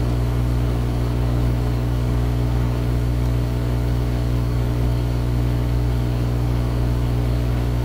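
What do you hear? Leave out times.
Steady low electrical hum with a faint hiss, unchanging throughout.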